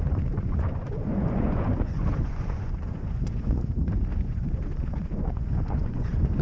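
Mountain bike descending over loose rock: wind buffeting the helmet-mounted microphone, with the tyres crunching over stones and the bike clattering in a continuous run of small knocks.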